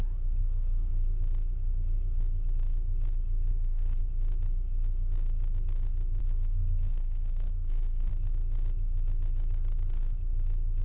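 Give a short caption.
Classic Mini's A-series four-cylinder engine rumbling low at a crawl in slow traffic, picked up by a camera mounted on the car, with many small knocks and rattles over it.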